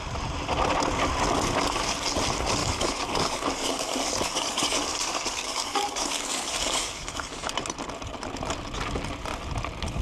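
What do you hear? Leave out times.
Mountain bike rolling over a dry dirt trail: tyres crunching on grit and the bike rattling, with many sharp clicks and knocks over bumps.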